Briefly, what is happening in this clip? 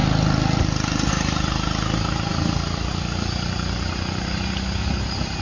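Motor vehicles passing on a road.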